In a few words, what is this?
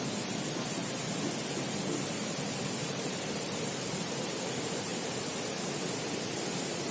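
flowing water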